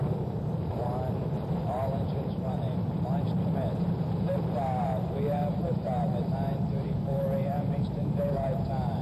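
Saturn V rocket engines at liftoff, a steady low rumble, with a voice talking over it.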